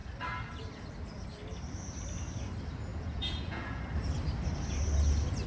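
Outdoor park ambience: a steady low rumble, louder near the end, with two short bird chirps, about half a second in and about three and a half seconds in, and a high thin buzz twice.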